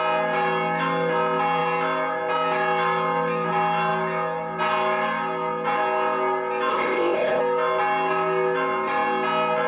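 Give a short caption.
Several swinging bronze church bells ringing together in a full peal, their strokes overlapping continuously over a steady low hum.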